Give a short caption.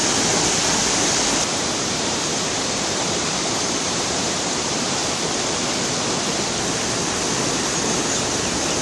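Fast, swollen muddy river in spate rushing over its shallow, rocky bed.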